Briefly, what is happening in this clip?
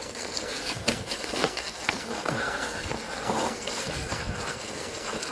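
Bicycle tyres rolling over a trail of dry fallen leaves: steady crunching rustle broken by irregular crackles and clicks.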